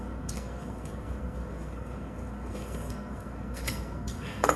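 Metal spoons and chopsticks clicking lightly against stainless steel bowls during a meal, with one louder, ringing clink near the end, over a steady low hum.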